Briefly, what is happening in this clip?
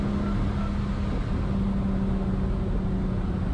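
Mk3 Volkswagen GTI's VR6 engine pulling the car on the road.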